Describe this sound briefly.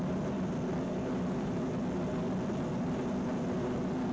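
F-1 rocket engine gas generator firing steadily, burning kerosene and liquid oxygen: a loud, unbroken rushing blast with a low droning hum beneath it.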